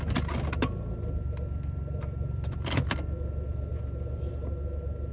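Jeep Grand Cherokee's 4.0-litre inline-six engine idling steadily, heard from inside the cabin shortly after a fresh start. A few light clicks near the start and a sharper knock about three seconds in sit over the idle.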